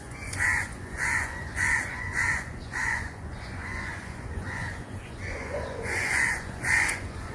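A crow cawing over and over: short, harsh caws about every half second, thinning out briefly around the middle.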